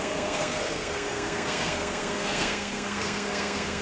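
Steady whirring of 3 lb combat robots' spinning weapons and drive motors: an even hiss of noise with a held humming tone that settles lower as it goes.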